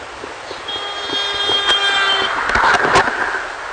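A passing vehicle sounds its horn, one steady blast of about a second and a half, then drives past with a loud rush of engine and tyre noise that fades away.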